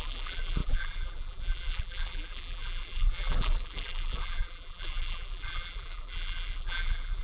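Water washing and splashing around a stand-up paddleboard as it glides over the sea, with irregular short splashes over a steady low rumble.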